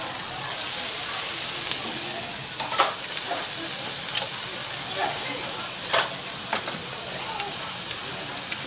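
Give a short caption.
Noodles and vegetables sizzling on a hot steel flat-top griddle.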